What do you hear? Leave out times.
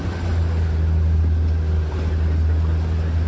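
Small tour boat's motor running with a steady low hum while under way.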